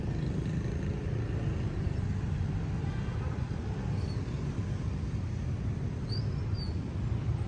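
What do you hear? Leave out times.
Steady street traffic, mostly motorbikes with some cars passing through an intersection, a constant low rumble of engines and tyres.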